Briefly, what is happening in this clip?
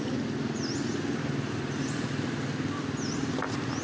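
A steady low mechanical hum runs throughout.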